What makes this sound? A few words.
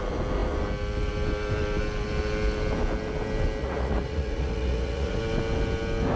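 moped engine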